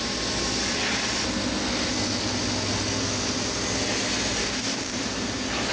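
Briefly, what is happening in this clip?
Steady machine-shop background noise: a constant low hum of machinery running.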